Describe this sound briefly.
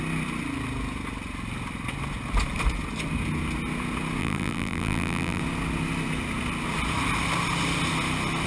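Side-by-side UTV engine running under load, its pitch rising and falling with the throttle as it drives through shallow water and up a dirt trail.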